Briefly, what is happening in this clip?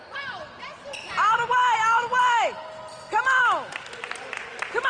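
Basketball game on a hardwood gym floor.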